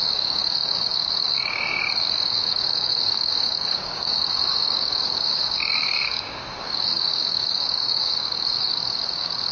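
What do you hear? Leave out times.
Background chorus of insects and frogs: a steady high trill.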